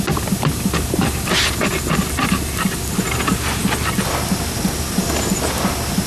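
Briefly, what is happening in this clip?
Hand digging in earth.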